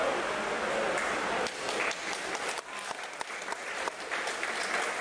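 Small crowd of spectators cheering and shouting, then breaking into scattered clapping about one and a half seconds in.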